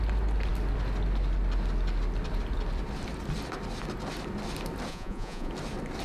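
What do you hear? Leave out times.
Meat and mushroom stew simmering in a stainless-steel casserole, with a steady stream of small bubbling pops.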